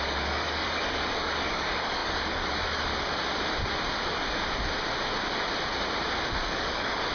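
Steady rush of flowing water from a stream, with a few soft low thumps about halfway through and near the end.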